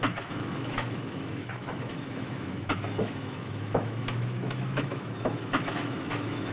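Heavy machinery running with a steady low hum, broken by irregular sharp knocks and clanks: the background of a construction site.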